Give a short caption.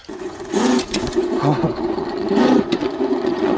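The electric motor and chain drive of a 6000-watt, 72-volt electric mini bike running at speed.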